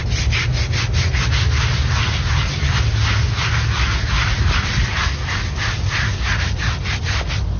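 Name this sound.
scrub brush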